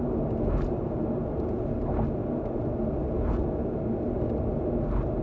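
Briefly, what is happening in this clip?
Car cruising on an elevated expressway, heard inside the cabin: a steady road rumble and drivetrain hum.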